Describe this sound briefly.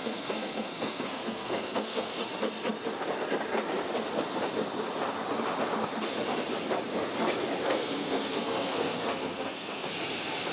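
BR Standard 9F steam locomotive on the move with its coaches.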